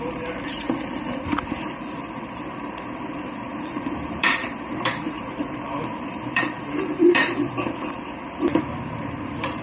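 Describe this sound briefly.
A metal spatula scraping through fried rice and knocking against the side of a metal pot as the rice is stirred and tossed.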